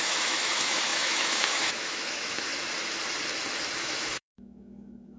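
Ground beef sizzling as it fries in a skillet. About one and a half seconds in, the sizzle drops to a softer level, and near the end it cuts off abruptly, leaving a faint low hum.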